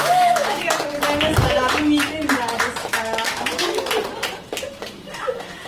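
A small audience applauding as the band's last held chord dies away in the first moment, with voices calling out among the clapping. The applause thins out and grows quieter toward the end.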